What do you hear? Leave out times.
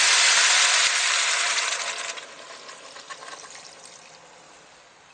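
Chicken broth poured into a hot stainless steel pot of seared potatoes and green beans, hissing loudly with steam as it hits the hot metal.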